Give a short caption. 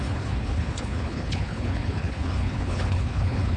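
Steady low rumble of background noise, with a few short clicks and taps from eating by hand at a tray of food.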